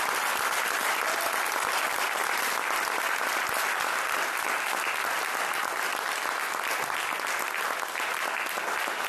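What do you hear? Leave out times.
Audience applauding.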